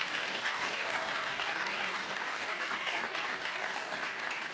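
Audience applauding steadily, with some voices mixed in.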